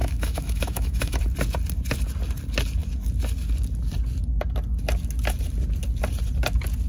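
Stainless worm-gear band clamps on a rubber drain-pipe coupling being tightened with a nut driver: a run of irregular sharp clicks and taps, several a second, over a steady low rumble.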